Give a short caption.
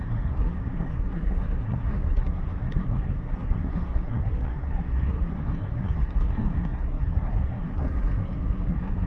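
Inside the cabin of a JR 113 series electric train running at speed: a steady, loud rumble of wheels on rail and running gear.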